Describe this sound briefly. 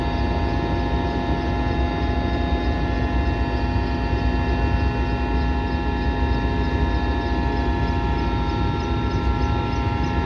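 Aircraft engines running steadily, heard from inside the cabin: a loud, even noise with several steady tones over it.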